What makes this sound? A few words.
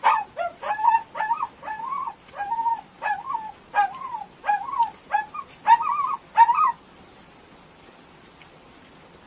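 dog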